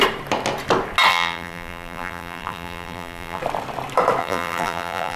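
Stainless steel cookware clinking and knocking on a gas stove as boiled chestnuts and their water are poured into a mesh strainer set over a pot. There is a brief loud burst of noise about a second in.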